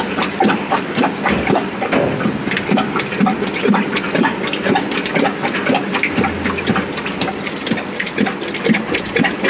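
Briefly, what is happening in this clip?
Asiatic lion lapping water from a concrete trough.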